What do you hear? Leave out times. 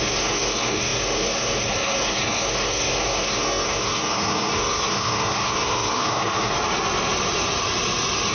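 NextBlower mini high-speed electric air pump running steadily, a continuous rush of blown air, as it inflates an air lounger through its valve.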